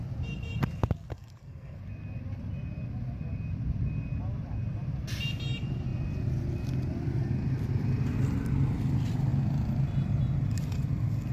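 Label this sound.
road traffic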